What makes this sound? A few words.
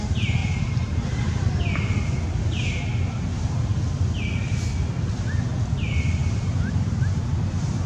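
animal call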